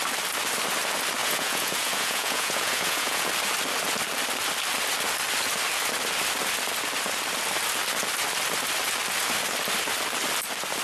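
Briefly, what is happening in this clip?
Heavy rain pouring steadily.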